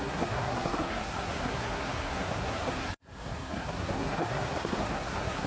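Steady rushing water noise, cutting out for a moment about three seconds in.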